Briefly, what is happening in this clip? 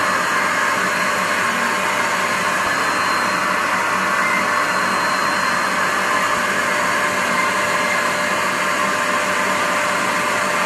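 Steady hiss of compressed air blowing through a small homemade oscillating-cylinder engine model as it runs on air.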